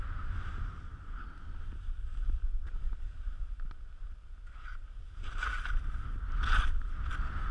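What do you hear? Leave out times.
Wind buffeting the action camera's microphone during a ski descent, a loud, uneven low rumble, with skis hissing and scraping over wind-packed snow.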